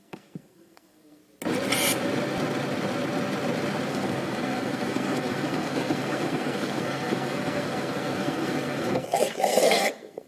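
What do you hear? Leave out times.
WMF fully automatic coffee machine at work: a few clicks.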